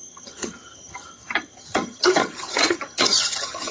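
Irregular sharp clicks and knocks, sparse at first and coming thicker about halfway through, from truck batteries and their jump cables and clamps being handled.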